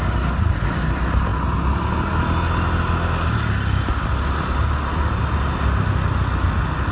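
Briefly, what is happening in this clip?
Motor scooter engine running under way in town traffic.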